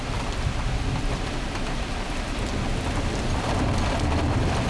from/behind window, Mladinska, Maribor, Slovenia - rain
autumn storm, rain, thunder, drops on cars roofs
7 October 2012, 17:51